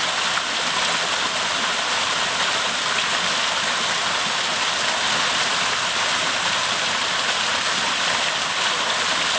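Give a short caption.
Small landscaped waterfall: thin streams of water falling down a stacked-stone wall and splashing into a shallow pool, a steady, even rush of water.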